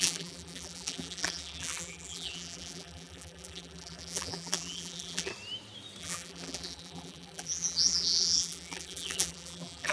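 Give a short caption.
Small birds chirping in quick, high bursts several times over.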